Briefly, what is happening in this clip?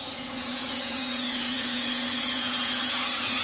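A 1000-litre planetary concrete mixer running empty, its drive humming steadily as the mixing arms turn in the pan.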